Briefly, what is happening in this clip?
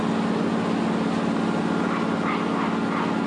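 Steady whirr of an FS E.656 electric locomotive's cooling blowers running while it stands at the platform, with a higher steady whine on top.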